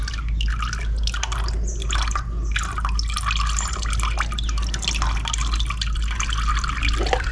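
Used engine oil dripping and trickling from a motorcycle engine into a drain pan, in many small, irregular drips.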